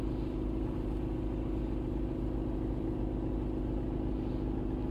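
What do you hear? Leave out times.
Motorcycle engine running steadily under way, over low road and wind rumble.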